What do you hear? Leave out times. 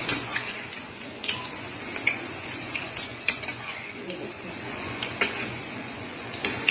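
Gram-flour-battered onion pakoras deep-frying in oil with a steady sizzle. Frequent short clicks and scrapes of a utensil against the pan as the pakoras are stirred and turned.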